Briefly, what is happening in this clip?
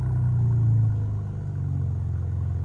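BMW M4 Competition's 3.0-litre twin-turbo inline-six starting up, with one of its two exhaust resonators removed.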